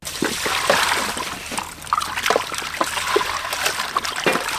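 Water splashing and trickling in a steel bowl as raw chicken pieces are washed by hand, with water poured in from a plastic dipper. Short knocks and splashes sound through it.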